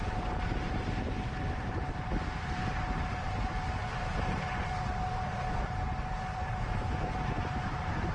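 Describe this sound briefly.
Gleaner S77 combine running under load while harvesting corn: a steady engine drone with a constant high whine over a low rumble.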